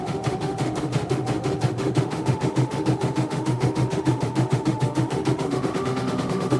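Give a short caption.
CNY portable embroidery machine stitching a design.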